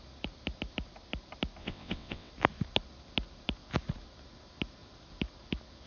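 A stylus tapping and clicking on a tablet's screen during handwriting: a run of light, irregular clicks, about two to four a second, with a short pause in the middle.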